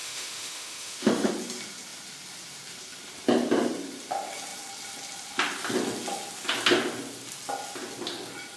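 Fried potatoes and peanuts sizzling in ghee in a non-stick frying pan, with the burner just turned off, while a spatula scrapes and stirs against the pan about ten times at irregular intervals. The sound cuts off abruptly near the end.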